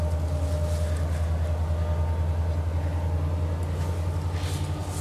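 Steady low engine drone with a fast, even pulse, easing off slightly towards the end.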